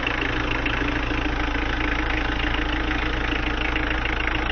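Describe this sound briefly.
Mitsubishi 4D56 four-cylinder diesel engine idling steadily with a diesel knock, running again after the fuel filter was changed and the air bled from the fuel system.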